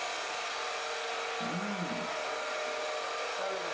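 A steady whirring machine noise with a constant hum, like a motor-driven fan or pump. It starts abruptly and stays level throughout, with a few faint gliding tones underneath.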